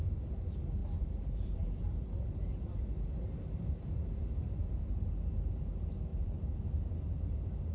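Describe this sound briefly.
Cabin noise of an Airbus A320-family airliner taxiing after landing: a steady low rumble of the engines and the rolling wheels, with a few faint clicks.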